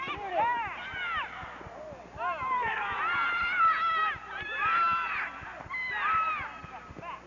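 High-pitched voices shouting and calling out, with long drawn-out shouts in the middle.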